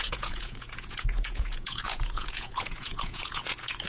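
Close-miked chewing of Korean yangnyeom (sweet-spicy sauced) fried chicken: a rapid, irregular run of small crunches and wet chews as the coated crust is bitten and chewed.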